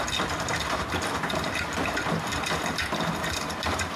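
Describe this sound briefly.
Beko WTK104121A washing machine's drum turning in the first rinse, starting up from a pause: water sloshing and wet laundry tumbling and slapping inside the drum over a low machine hum.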